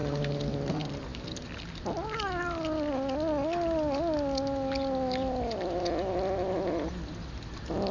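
A cat yowling: a short low call at the start, then one long wavering yowl of about five seconds from about one and a half seconds in, and another yowl rising near the end. Faint clicks of cats eating raw tuna off a metal tray.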